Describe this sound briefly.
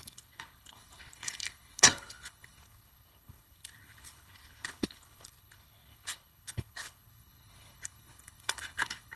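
Close-miked eating with the hands from steel plates: puris being torn, fingers and food clicking on the metal, and chewing.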